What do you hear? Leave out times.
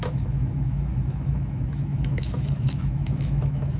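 Hand wire strippers nicking and stripping a thin LED wire: a few scattered sharp clicks and snips over a steady low hum.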